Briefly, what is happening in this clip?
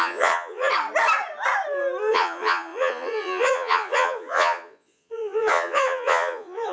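Several dogs howling together in overlapping, wavering howls, mixed with short barks and yips, with a few brief breaks.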